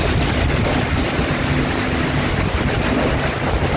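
Strong storm wind rushing through trees, with heavy, irregular wind buffeting rumbling on the microphone.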